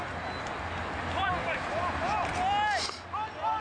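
Rugby players shouting short calls on the field, several voices overlapping, with a brief hissing burst about three seconds in.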